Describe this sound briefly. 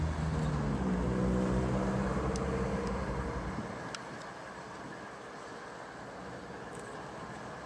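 Two GE GEVO diesel locomotives running light past, their V12 diesel engines droning.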